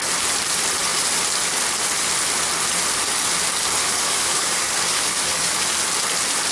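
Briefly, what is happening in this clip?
Steady, even hiss of water jets spraying down like heavy rain and splashing onto a wet, flooded stage set.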